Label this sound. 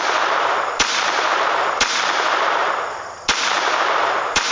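pistol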